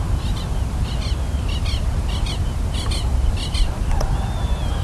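A bird calling over and over in short, high, paired notes, about six pairs roughly two-thirds of a second apart, then a thin falling whistle about four seconds in. A steady low rumble lies underneath.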